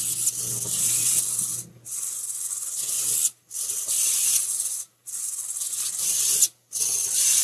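Cheap blue micro RC servo running in repeated sweeps, its small motor and plastic gear train giving a high whirring buzz about a second and a half at a time, with short stops in between. Freshly reassembled, it is not working right; the owner wonders whether its potentiometer is misaligned.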